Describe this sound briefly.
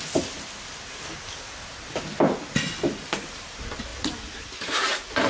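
Bread dough being handled on a floured wooden table: irregular soft thumps and knocks as it is pressed and dropped onto the wood.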